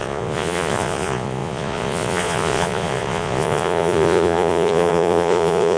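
Sea-Doo GTi jet ski running at speed on the water, its engine hum with a wavering whine swelling louder about three seconds in as the ski turns close by, over the wash of its spray and wind on the microphone.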